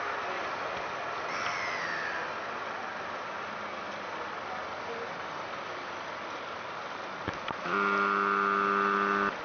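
Steady hum of city traffic with a short falling squeal about one and a half seconds in. Near the end come two sharp clicks, then a loud, steady horn blast held for about a second and a half that cuts off suddenly.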